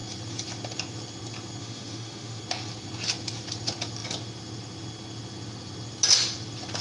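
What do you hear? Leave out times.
Pots and utensils knocking and clinking at a gas stove: scattered small clicks.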